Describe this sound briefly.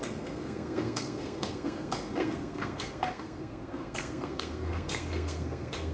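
Close-up eating sounds.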